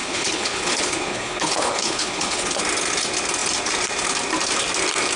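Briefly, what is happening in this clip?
A large moth fluttering in irregular spells, its wings rattling and tapping against the glass of a terrarium, with a few sharper knocks among the rapid clicks.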